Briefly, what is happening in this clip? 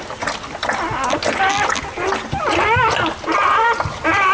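Newborn husky puppy squealing in many short, high calls that rise and fall in pitch, while the mother dog licks it with wet, clicking slurps.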